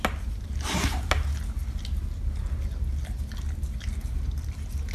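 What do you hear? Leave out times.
A dog gnawing at a raw marrow bone: irregular clicks and scrapes of teeth on bone, a few of them louder, over a steady low hum.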